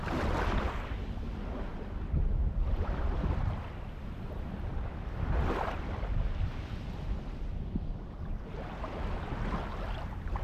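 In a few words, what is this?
sea waves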